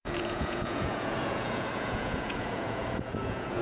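Steady rumble of rail traffic beside the line, with a few sharp clicks.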